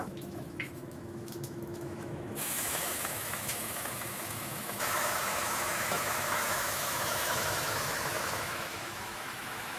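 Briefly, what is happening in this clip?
Bok choy stir-frying in hot oil.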